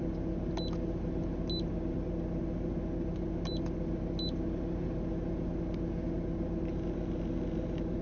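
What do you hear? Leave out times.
Short high beeps from a handheld iCarsoft i906 OBD scan tool, one with each press of its keypad buttons.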